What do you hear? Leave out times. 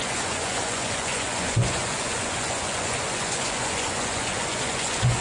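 Steady rain falling, an even hiss with no letup.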